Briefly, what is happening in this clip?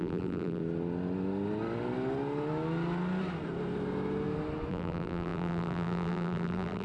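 Sport motorcycle engine heard from the rider's seat, its pitch rising and falling repeatedly as the rider accelerates and shifts through the gears, over a steady rush of wind noise.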